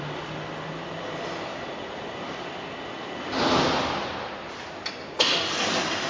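Steady background noise of a truck service bay, with a rushing swell about three and a half seconds in and then a click and a knock near the end.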